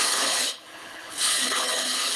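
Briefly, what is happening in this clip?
Woodturning gouge cutting a spinning sycamore blank on a lathe, refining its outside shape.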